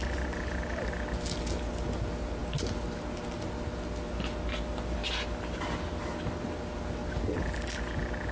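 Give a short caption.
Scattered light metallic jingles and clicks, irregular and brief, as kittens play with a small toy ball on carpet.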